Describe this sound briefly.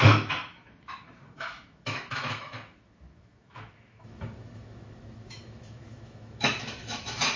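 Dishes and cutlery clattering and knocking as a table is set.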